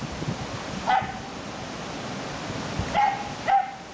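A small dog barking three times: one short bark about half a second in, then two more in quick succession near the end.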